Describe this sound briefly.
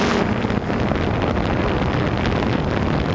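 Drone motors and propellers buzzing steadily, with wind rushing over the microphone.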